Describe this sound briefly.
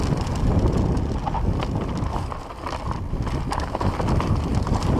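Mountain bike ridden fast down a dirt trail, heard from a camera on the rider: wind buffets the microphone in surges over tyre noise on the dirt, with many small rattles and clicks from the bike.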